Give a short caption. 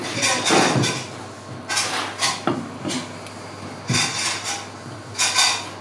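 Kitchen clatter: irregular knocks and clinks of a knife and utensils against a wooden cutting board and steel counter, some with a short metallic ring.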